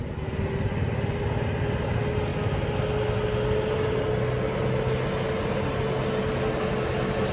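Diesel truck engine running steadily with a continuous whine over a low rumble, the whine edging slightly higher in pitch.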